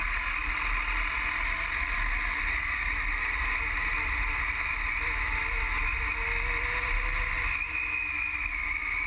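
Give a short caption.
Triumph Tiger Explorer motorcycle's three-cylinder engine running steadily while riding over a rocky gravel track, mixed with a constant low wind rumble on the microphone.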